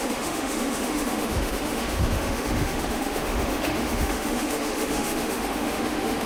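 Steady background hiss, with a few soft low thumps about one and a half seconds in and again past the middle.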